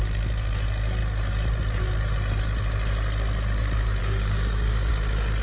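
Zetor 6911 tractor's four-cylinder diesel engine running steadily under load while pulling a disc harrow through ploughed soil.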